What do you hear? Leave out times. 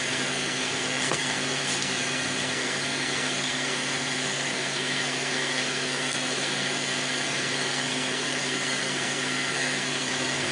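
Steady low hum with an even hiss, like a fan or small appliance running, unchanging throughout.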